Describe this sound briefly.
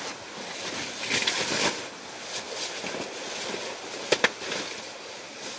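Soft rustling and a few short clicks and taps from a person moving about and handling canvas and cloth at a tent's entrance.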